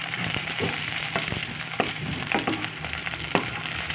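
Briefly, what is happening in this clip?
Small red and green chillies and shallots sizzling in hot oil in a frying pan, a steady hiss with many small pops and ticks, and a spatula stirring them now and then. They are being fried until they wilt.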